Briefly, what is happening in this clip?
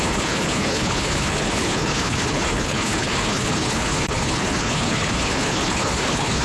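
Steady, even rushing of a small waterfall and stream cascading over rocks.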